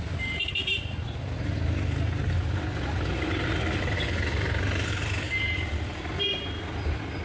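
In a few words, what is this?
traffic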